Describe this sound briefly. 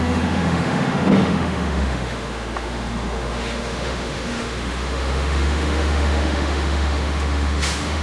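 Garbage truck's diesel engine running some way off, a low rumble that swells and eases.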